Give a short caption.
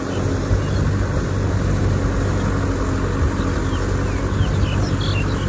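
Kubota M6040SU tractor's diesel engine running steadily, heard from across the field as the tractor cultivates the paddy.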